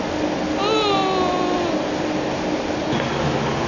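A small pet's single drawn-out cry, about a second long and falling slightly in pitch, over a steady low hum, with a short click near the end.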